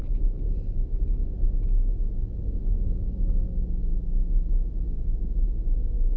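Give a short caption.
Land Rover Discovery 3 driving along a wet sand beach, heard from inside the cabin as a steady low rumble of engine and tyres.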